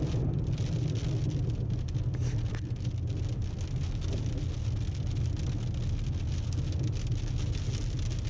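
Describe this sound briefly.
Rain on a car's windshield and roof heard from inside the cabin of a moving car, a steady hiss over a constant low road and engine drone.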